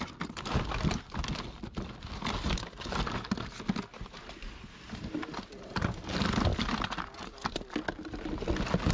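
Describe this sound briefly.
Hands rummaging through a box of small belongings: irregular rustling, clattering and knocking as items are moved and picked out.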